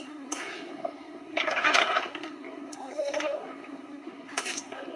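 Metal pot being tipped and knocked while cooked rice is scraped out of it into plastic meal-prep containers: several light metallic clinks and knocks, with a longer scraping noise about one and a half seconds in.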